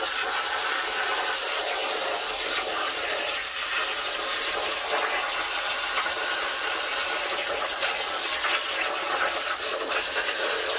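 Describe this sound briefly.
Jasic Cut 45 air plasma cutter on a CNC plasma table cutting sheet metal over a water table: a steady, harsh hiss from the plasma arc and its air jet, unbroken while the torch traces the design.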